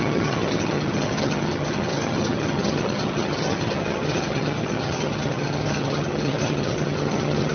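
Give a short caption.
Steady mechanical noise of a belt conveyor and plant machinery running in a plastic-bag printing works, even and unchanging.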